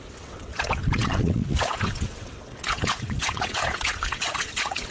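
Hands digging in a waterlogged mud hole: wet squelching and splashing in two bursts of quick strokes, about a second in and again from about three seconds in.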